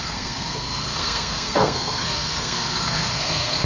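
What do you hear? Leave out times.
Large log band saw running as a log is fed through the blade: a steady, high hiss of the blade cutting wood, with two short sharp knocks.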